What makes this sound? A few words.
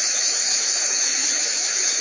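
insects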